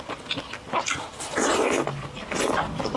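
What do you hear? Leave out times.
Close-miked eating: biting into and chewing skewered oden and fried food, with many short, crisp crunches and wet chewing throughout.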